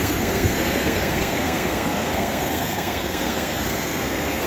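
Ocean surf breaking on the beach, a steady, even rushing noise, mixed with wind.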